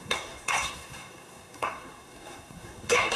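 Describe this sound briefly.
Metal ladle clinking and scraping against a stainless steel pot as chicken masala is stirred.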